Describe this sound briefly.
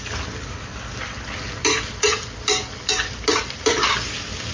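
Metal spoon stirring chicken gizzards, liver and onions in a stainless steel pan.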